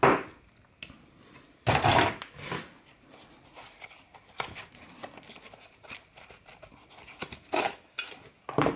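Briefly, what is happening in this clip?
Knives being handled by hand: scattered clicks and knocks of a folding knife and metal blades, and short rustles of a nylon sheath as a fixed-blade knife is taken out of it.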